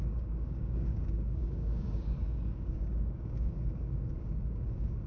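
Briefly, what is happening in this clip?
Steady low rumble of a car driving at road speed, its engine and tyres on smooth new asphalt heard from the moving car, with no distinct events.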